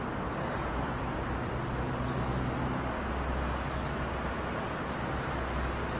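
Jet airliner flying low overhead: a steady rushing engine noise with a low hum underneath.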